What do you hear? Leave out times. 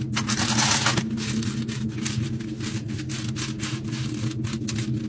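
Empty capsule shells clicking and rattling across a capsule machine's slotted loading tray as gloved hands sweep them into the holes.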